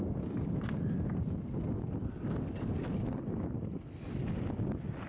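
Wind buffeting the microphone, with a mountain bike ridden up a loose stony track and coming closer; scattered small clicks and knocks come from the bike on the stones.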